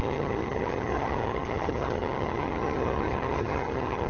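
Busy street-food stall ambience: a steady babble of crowd chatter over a low, continuous rumble of street traffic.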